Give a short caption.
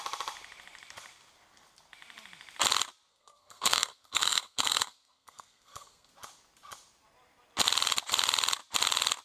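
Airsoft electric rifle firing on full auto.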